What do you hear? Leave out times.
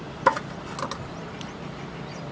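Kitchen knife scraping and cutting small fish in a stainless steel bowl, the blade clicking and scraping against the metal.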